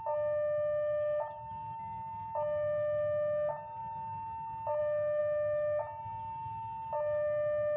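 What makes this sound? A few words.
alarm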